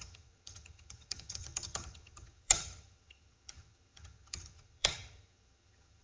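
Laptop keyboard typing in quick runs of key clicks, with two harder key strokes about two and a half and four and a half seconds in; the typing thins out and stops about five and a half seconds in.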